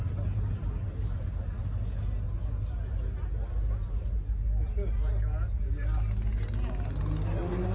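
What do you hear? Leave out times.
Car engine idling with a steady low rumble, with people talking around it.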